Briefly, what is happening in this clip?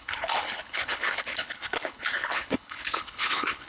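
Small packaged items and plastic packaging being handled in an open cardboard box: scattered rustling and light clicks.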